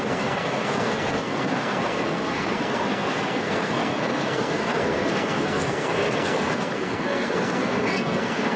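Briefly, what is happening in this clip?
Freight train of boxcars and covered hopper cars rolling past close by: a steady rumble and clatter of steel wheels on the rails, with wheel clicks through it.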